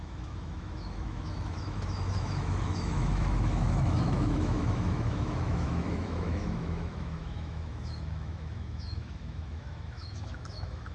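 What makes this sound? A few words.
bird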